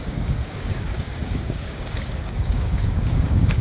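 Wind buffeting the microphone: an uneven, gusty low rumble. A couple of faint clicks sound near the end.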